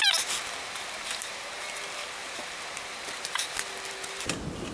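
A brief, high chirping squeak in the first half second, then a few light, sharp clicks of small metal knife parts and a precision screwdriver being handled during reassembly of a folding knife.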